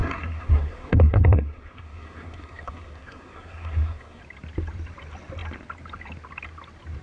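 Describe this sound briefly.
Paddling a plastic kayak on a river.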